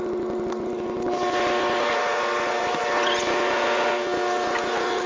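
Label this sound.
diesel engine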